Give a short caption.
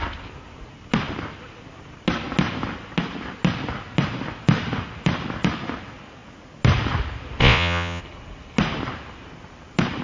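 Aerial firework shells bursting.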